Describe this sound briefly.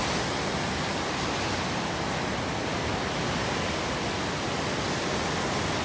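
Steady wind noise on the microphone: an even rushing with no tone or rhythm in it.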